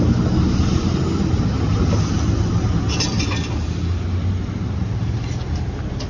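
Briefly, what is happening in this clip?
Heavy truck engine running, with traffic passing on a rain-wet road.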